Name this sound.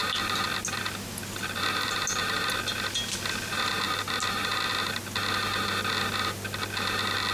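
pouring water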